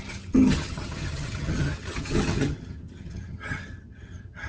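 Two dull thumps about half a second and two and a half seconds in, with rustling between, as a person shifts his weight on a mattress and climbs down to the floor.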